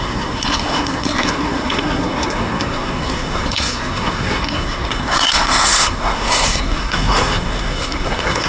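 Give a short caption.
Close-miked eating: chewing and biting into stewed meat, with small wet clicks.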